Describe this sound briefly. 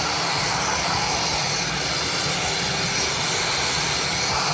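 Daimer Super Max 7000 steam pressure washer running and spraying: a steady, loud rushing hiss with a constant machine hum of several tones underneath.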